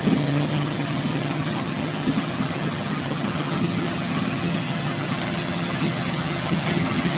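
ATV engines running at low speed as quad bikes ride slowly along a dirt road, giving a steady low engine note.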